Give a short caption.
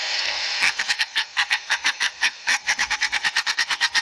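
Common shelduck calling.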